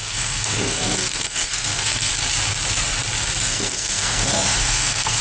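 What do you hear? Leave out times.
Halved eggplants sizzling steadily in oil on a hot grill plate over a medium fire, with a few faint clicks.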